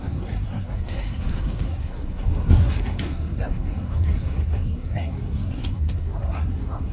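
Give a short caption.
Double-decker tour bus driving along a road, heard from on board: a steady low engine and road rumble, with a couple of brief knocks.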